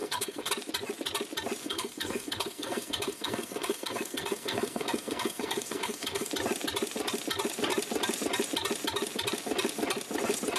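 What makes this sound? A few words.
stationary engine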